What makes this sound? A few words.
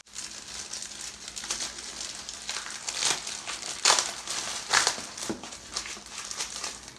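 plastic bag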